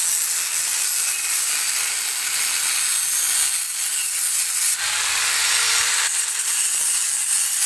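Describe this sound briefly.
Small electric angle grinder grinding against the steel blade of a handsaw.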